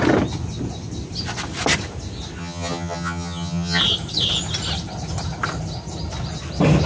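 A few soft knocks and clatters of firewood and cookware being handled at a wood-fired stove, the loudest near the end, over near silence. Faint bird chirps come in around the middle.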